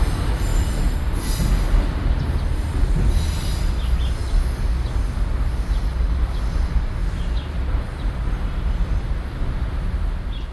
Keelung, Taiwan - Train traveling through
Train traveling through, Sony PCM D50 + Soundman OKM II
台北市 (Taipei City), 中華民國